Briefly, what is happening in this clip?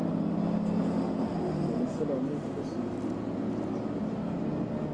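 Articulated Mercedes-Benz Citaro G C2 natural-gas city bus heard from inside the cabin, its engine pulling hard under full throttle.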